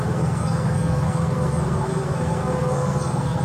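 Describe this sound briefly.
Outdoor ambience: small birds chirping now and then over a steady low hum.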